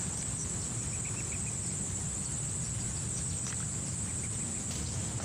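Insects chirring steadily at a high pitch over a low rumble, with a few faint clicks in the second half.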